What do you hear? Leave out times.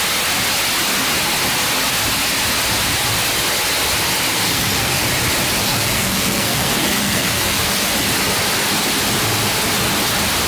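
Rain falling, the recording pushed to full volume until it clips into a loud, steady static-like noise.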